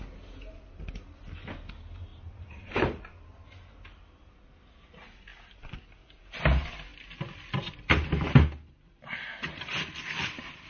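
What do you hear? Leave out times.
A household refrigerator door is opened and things are handled inside it.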